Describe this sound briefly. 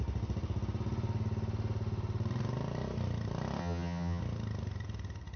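Royal Enfield Classic 350 single-cylinder engine running through an aftermarket upswept (angular) silencer, heard at the exhaust outlet.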